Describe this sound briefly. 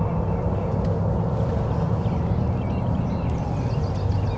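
Small songbirds chirping in quick high twitters, a few separate times, over a steady low rumble.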